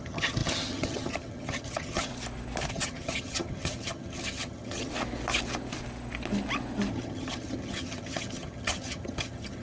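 Trading cards being flipped through one at a time in the hands: faint, irregular soft clicks and slides of card against card over a low steady room hum.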